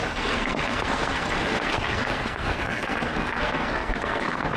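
Mountain bike tyres rolling over loose gravel, a steady crunching hiss peppered with many small irregular clicks and rattles from stones and the bike.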